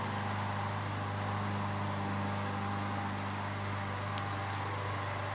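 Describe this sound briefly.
A steady, unchanging low machine hum, made of several even tones like a motor or engine running at constant speed.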